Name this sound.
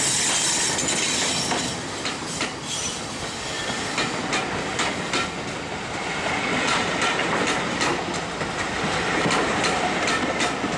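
diesel locomotive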